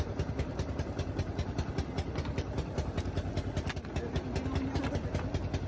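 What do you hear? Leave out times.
A small engine idling steadily.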